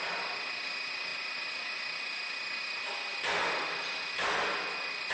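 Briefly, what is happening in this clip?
Vibrating sieve machine running: a steady mechanical hum and hiss with a constant high whine while powder is shaken across its screen.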